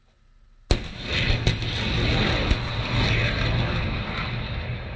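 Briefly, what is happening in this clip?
Rocket artillery salvo.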